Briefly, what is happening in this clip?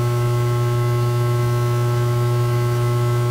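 Steady, unchanging low hum with a few fainter higher tones over faint hiss.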